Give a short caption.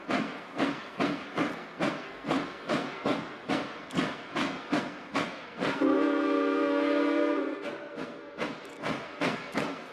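Steam locomotive working hard.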